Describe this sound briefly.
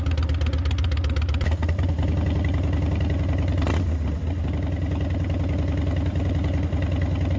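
Harley-Davidson Dyna Wide Glide's air-cooled V-twin idling steadily through Vance & Hines exhaust pipes.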